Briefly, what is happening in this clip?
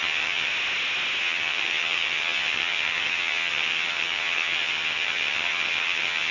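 Radio-control trainer plane's engine and propeller, recorded by a camera mounted on the plane. It makes a loud, steady buzzing hiss mixed with wind rush, and a faint engine note holds nearly level throughout.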